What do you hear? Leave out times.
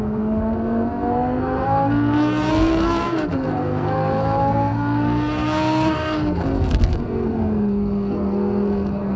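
First-generation Audi R8's 5.2-litre V10, tuned to 600 bhp with a Quicksilver Supersport exhaust, heard from inside the cabin on a hot lap.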